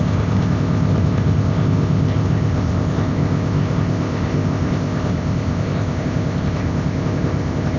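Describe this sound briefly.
Cabin noise of a Volgabus-5270.G2 city bus running on liquefied natural gas while driving.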